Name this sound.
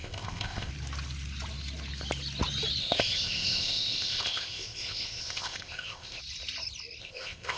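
water splashing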